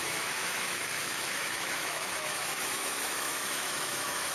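Motorbike engine running as the bike rides along a street, under a steady rush of wind on the microphone.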